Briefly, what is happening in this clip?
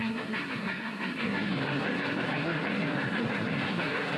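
Toy electric train running on three-rail track.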